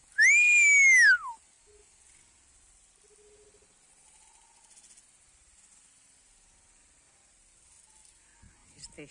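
One loud, mewing whistled call in the style of a common buzzard's cry, about a second long near the start: it rises briefly, holds, then falls steeply in pitch. A few faint short sounds follow near the end.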